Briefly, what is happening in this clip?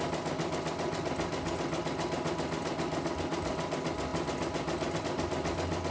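CNY E900 portable embroidery machine running a design, its needle stitching in a fast, steady, unbroken rhythm as the embroidery unit moves the hoop.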